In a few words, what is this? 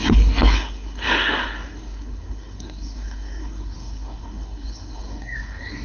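forest ambience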